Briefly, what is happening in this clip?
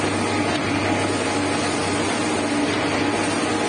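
Shotcrete spraying machine running while it sprays concrete: a loud, steady mechanical drone and hiss with a constant hum.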